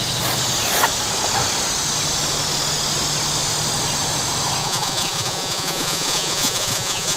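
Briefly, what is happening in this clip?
Steady high-pitched chirring of insects, with a few faint sharp clicks and brief rustles.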